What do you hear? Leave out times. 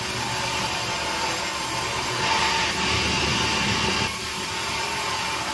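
Sawmill band saw running and cutting through a very hard berangan (chestnut) log, a steady machine noise with a constant tone.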